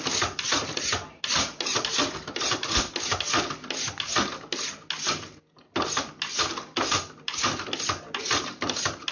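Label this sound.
toy lever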